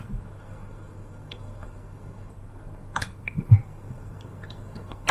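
USB plug being pushed and worked into a newly fitted, stiff USB socket on a Toshiba A660 laptop: a few faint scattered clicks and scrapes, with a sharper pair of clicks near the end. The new socket's tight contacts make the plug hard to push in.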